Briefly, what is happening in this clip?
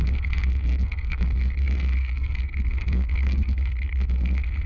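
Hardtail mountain bike descending a dirt trail, heard from its handlebars: a heavy, steady rumble of wind and trail vibration with constant rattling and knocking as the bike bounces over the ground, and a steady high whine above it.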